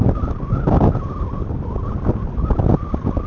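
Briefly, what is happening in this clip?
Wind buffeting the microphone and water rushing past the hulls of a Corsair trimaran sailing fast through choppy water, with a few louder splashes or slaps against the hull. A thin, slightly wavering high hum runs underneath.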